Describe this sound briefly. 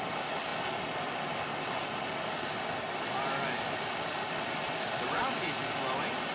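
Hand-held gas brazing torch burning steadily, a loud constant rush of flame, as it heats a workpiece in a firebrick jig up to brazing temperature.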